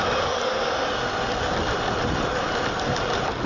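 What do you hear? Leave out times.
Onboard sound of a radio-controlled car driving on packed snow: its motor and drivetrain running with tyre and chassis noise.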